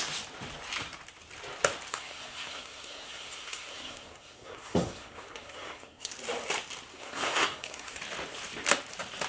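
Cardboard and plastic packing wrap being handled and pulled at, crinkling and rustling in irregular bursts, with a single dull thump about halfway through.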